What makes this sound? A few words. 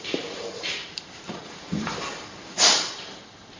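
handling noise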